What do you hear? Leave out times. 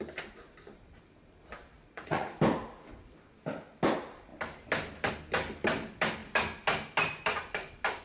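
Hammer blows: a few scattered knocks.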